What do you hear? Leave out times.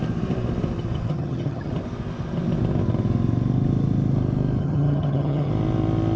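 Small step-through motorcycle's engine running while it is ridden along a road.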